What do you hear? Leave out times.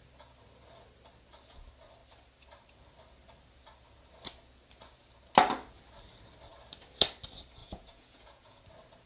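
Occasional sharp clicks and taps as nail stamping tools and polish bottles are handled on a tabletop.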